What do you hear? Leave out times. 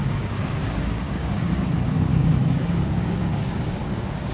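Street ambience: a steady low rumble of road traffic, with faint voices now and then.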